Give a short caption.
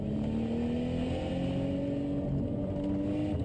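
Drift cars' engines revving up and down over and over as several cars slide through a corner together, with tyres skidding.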